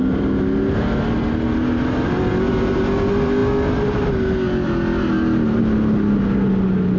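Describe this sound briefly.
Race truck engine heard from inside the cab at racing speed.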